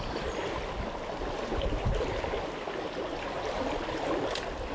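Shallow river running fast over a stony bed: a steady rush of water, with one sharp click about four and a half seconds in.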